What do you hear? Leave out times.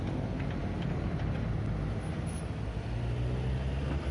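Hitachi EX130 amphibious excavator's diesel engine running steadily as the machine travels on its pontoon tracks, a low continuous rumble.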